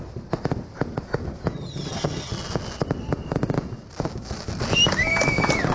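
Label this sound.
firecrackers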